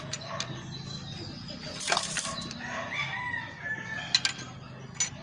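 A rooster crowing, starting about two seconds in, under the sharp metallic clicks of a wrench and feeler gauge working on an engine's valve rocker arms. The loudest click comes near the end.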